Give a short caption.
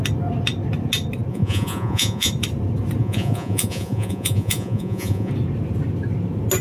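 Steel spoon clinking against a small ceramic bowl while sauce is spooned and stirred: scattered sharp clinks.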